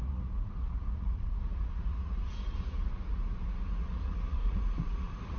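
Low, steady rumble of a large vehicle's engine in street traffic, with a short hiss about two seconds in.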